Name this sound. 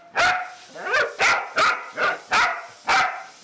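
dog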